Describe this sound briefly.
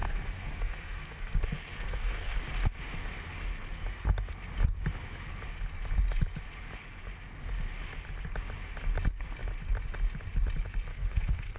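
Downhill mountain bike descending a rocky dirt trail, heard from a helmet-mounted camera: tyres running over loose dirt and stones and the bike rattling over bumps in an uneven stream of knocks, over a constant low rumble of wind buffeting the microphone.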